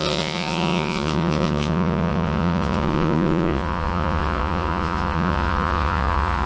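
Straight-piped BMW M4 F82 with an AWE non-resonated track exhaust, its twin-turbo inline-six droning steadily at freeway cruise, heard from inside the cabin. The note drops in pitch about three seconds in and climbs again near the end.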